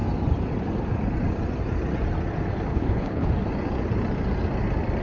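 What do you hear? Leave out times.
Street traffic.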